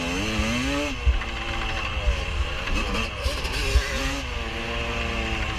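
Vintage Kawasaki motocross bike's engine heard onboard, its pitch rising and falling several times as it accelerates through the gears on a dirt track. Wind rushes over the microphone, and there are a few dull knocks.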